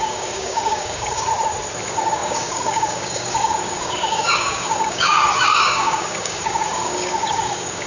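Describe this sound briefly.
Wild bird and insect sounds.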